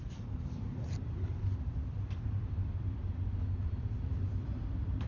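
Budd RDC self-propelled diesel railcar running: a steady low rumble and hum, with a few clicks.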